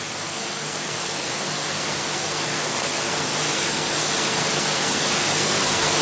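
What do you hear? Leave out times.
Steady hiss of room tone and recording noise, with a faint low hum.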